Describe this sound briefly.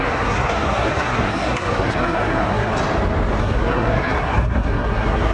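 Ice hockey game heard in a rink: a steady, loud, noisy din with a few sharp clicks and knocks of sticks, skates or puck scattered through it.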